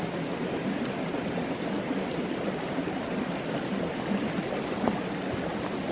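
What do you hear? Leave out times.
Small woodland stream babbling steadily.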